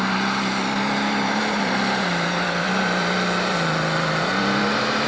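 Pro stock pulling tractor's turbocharged diesel engine running flat out under load as it drags the weight sled, with a steady high whine over the engine note. The engine pitch sags a little midway as the load builds, then comes back up.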